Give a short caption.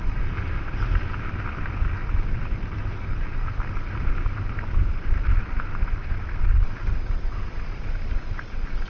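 Mountain bike descending a rough, rocky dirt singletrack, the bike and camera rattling and jolting over stones in irregular knocks, with wind across the microphone.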